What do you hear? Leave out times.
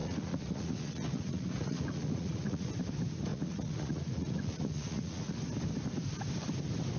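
Strong wind buffeting the microphone, with water rushing and spraying past a windsurf board sailing fast across choppy water. The noise stays steady throughout.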